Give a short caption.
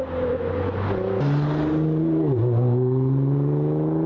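Modified cars accelerating hard one after another. Each engine revs up in a rising sweep, and the pitch drops suddenly at each gear change.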